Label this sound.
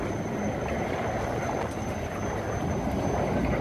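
tram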